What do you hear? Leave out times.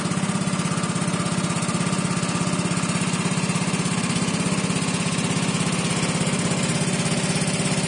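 Small engine in the floor well of a wooden river longboat, running steadily as the boat travels, with a continuous low drone.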